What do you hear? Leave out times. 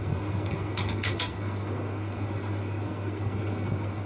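Steady low room hum.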